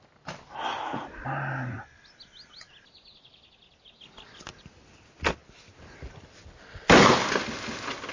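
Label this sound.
shotgun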